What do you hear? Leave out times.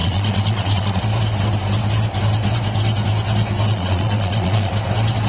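Plymouth Barracuda's 440 big-block V8 idling steadily, with a low, even exhaust note.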